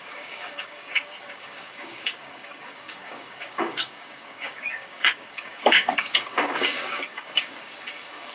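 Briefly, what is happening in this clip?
Two people eating rice and fried fish by hand and with spoons: irregular smacks, clicks and small clinks of chewing and cutlery.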